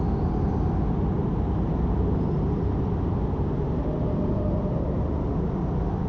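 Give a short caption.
Go-kart driving around an indoor track, heard from on board: a loud, steady rumble, with a few short high tyre squeals in the corners.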